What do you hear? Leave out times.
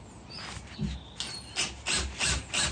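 A cordless drill drives a screw through a door frame into the timber opening.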